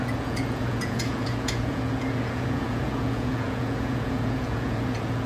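A steady low background hum with a few faint, light clicks of a stainless steel measuring spoon touching a mug as it is dipped into the liquid and lifted out, a cluster in the first two seconds and a couple more near the end.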